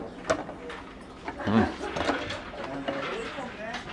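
Two sharp knocks of tableware on the table in the first half-second, then a person's voice talking.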